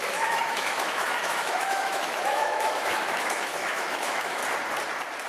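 Audience applauding, a dense patter of clapping, with a few voices calling out over it in the first few seconds; the clapping starts to die away near the end.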